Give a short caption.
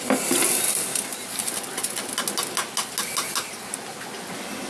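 Hands handling cork bark and decor pieces in a glass terrarium: rustling and scraping with a few knocks.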